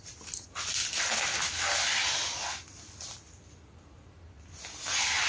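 Bubble wrap and plastic packaging crinkling as a wrapped parcel is handled: a stretch of about two seconds starting about a second in, then a shorter rustle near the end.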